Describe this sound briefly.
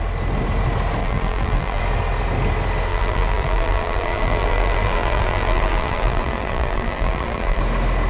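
Farm tractor engine running steadily at work, with a faint steady whine over the low rumble.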